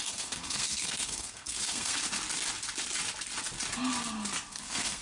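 Cardboard and packing paper crinkling and rustling as a picture is worked loose from the bottom of a cardboard box, with irregular quick crackles.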